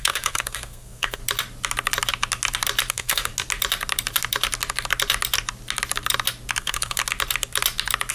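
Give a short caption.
Typing test on an NK87 aluminum-case mechanical keyboard fitted with lubed Gateron Ink Black linear switches, GMK keycaps and stock unlubed plate-mount stabilizers. It is a steady, fast run of keystrokes.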